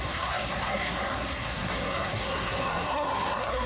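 Voices of children and adults calling and chattering across a playground, over a steady low rumble of outdoor background noise.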